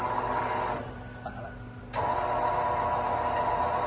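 Motor-driven feeding-unit platform of a carton flexo printer slotter whining as the platform is raised, over the machine's steady low hum. The whine stops about a second in and starts again abruptly about two seconds in.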